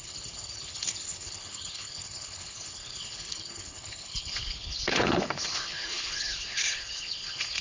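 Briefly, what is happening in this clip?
Outdoor garden ambience.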